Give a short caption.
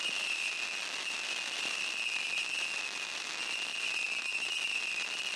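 Fireworks going off without a break: a dense crackle with a steady, wavering high whistle-like tone running through it, and no single big bangs.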